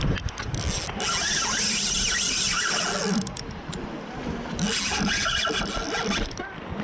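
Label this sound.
fishing reel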